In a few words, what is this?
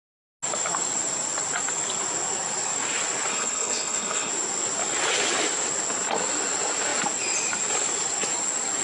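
bird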